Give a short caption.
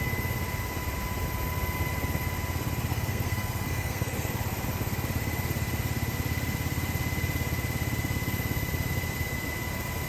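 Helicopter in flight, heard from the aircraft carrying the camera.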